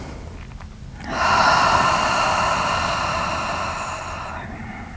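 A woman's long cleansing exhale out through the mouth, like a sigh, starting about a second in and fading away over about three seconds.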